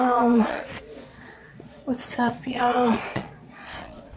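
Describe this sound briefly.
A woman's voice: a few short utterances separated by quiet pauses.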